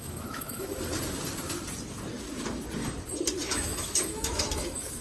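Domestic fancy pigeons cooing in a loft, low and repeated, with a few light clicks in the second half.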